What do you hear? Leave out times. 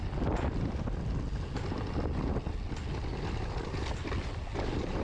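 Wind buffeting the microphone of a camera riding along on a mountain bike, a steady loud rush, with short clicks and rattles from the bike on a rough track.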